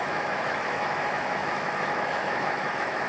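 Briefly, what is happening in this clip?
Noto Railway diesel railcar idling at the platform: a steady engine drone with a faint steady whine over it.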